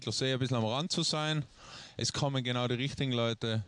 Innstraße, Innsbruck, Österreich - fm vogel NABU SPEZIAL
vogelweide, waltherpark, st. Nikolaus, mariahilf, innsbruck, stadtpotentiale 2017, bird lab, mapping waltherpark realities, kulturverein vogelweide, nabu records, robi, fm vogel, radio freirad